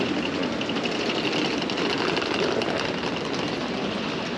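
Steady city street noise, mostly passing traffic.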